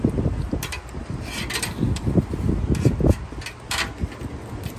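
Wind buffeting the microphone as an uneven low rumble, with a few short clicks.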